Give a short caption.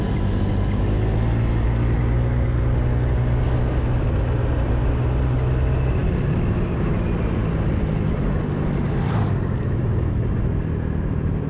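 Motor scooter engine running while being ridden, its pitch rising and falling with the throttle, over steady wind noise.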